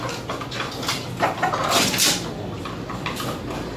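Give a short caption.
Chickens clucking in a wooden coop.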